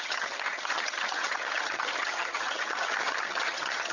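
Audience applauding: many hands clapping at once, a dense, irregular patter that keeps going steadily.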